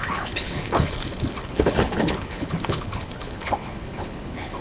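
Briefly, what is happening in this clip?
Spinning fishing reel ratcheting in irregular runs of fast clicks, under load from a hooked shark on a bent rod.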